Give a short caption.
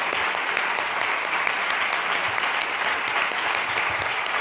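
Large audience applauding.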